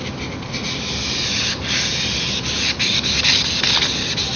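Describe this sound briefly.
Sandpaper rubbed back and forth over the flat of a Victorinox chef's knife's steel blade in quick short strokes, a steady scratchy hiss, polishing out scratches left by improper whetstone sharpening.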